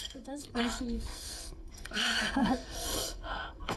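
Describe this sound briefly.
Short voice sounds and gasping breaths from people eating very hot dalle khursani chilli food.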